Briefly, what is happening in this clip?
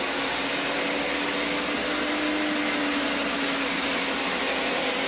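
Hoover Power Scrub Elite carpet cleaner with its hard-floor attachment running steadily while scrubbing a concrete floor. Its motor gives a constant rushing noise with a whine that drifts slightly up and down in pitch.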